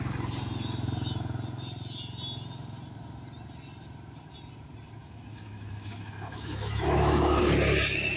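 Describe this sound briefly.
Motor scooter passing close by.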